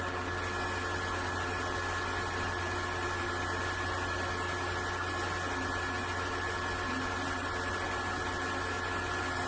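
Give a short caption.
Steady electrical hum with hiss, unchanging throughout, with no clear sound from the held bubblegum bubble.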